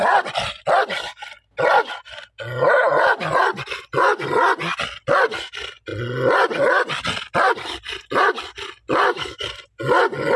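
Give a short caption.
A large black dog barking loudly and angrily in quick runs of barks with short pauses between them, an aggressive threat display as it lunges at its tether.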